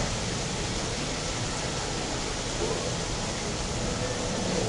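Large heap of shredded cabbage sizzling on a hot teppanyaki griddle: a steady hiss.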